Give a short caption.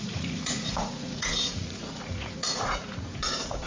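Stir-fried sprouts and vegetables being scraped out of a hot kadhai into a plastic bowl.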